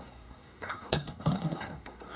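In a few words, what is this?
hand tools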